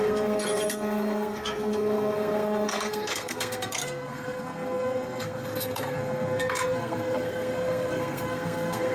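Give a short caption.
Metal clanks and knocks from a spanner working the swing-bolt clamps on the door of a vulcanizing autoclave used to cure rubber hoses. A steady droning tone runs underneath and shifts pitch a few times.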